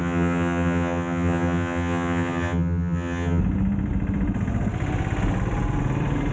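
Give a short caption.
Motorcycle engine running steadily while riding.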